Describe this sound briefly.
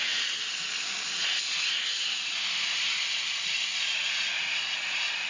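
McCulloch handheld steam cleaner, its nozzle tip removed, letting out a steady, loud hiss of pure steam pressed flat against a degreaser-soaked fabric seat belt, the steam blowing straight through the webbing to lift grease out.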